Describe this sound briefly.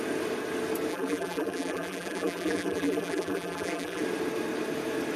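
Metal lathe running steadily while its cutting tool turns down a phosphor bronze bar: an even machine hum with a steady, higher tone held over it.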